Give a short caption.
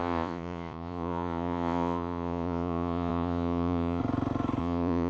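Dirt bike engine running steadily at low revs, heard from the rider's own bike, with brief rises in revs a few times as it picks its way over rock.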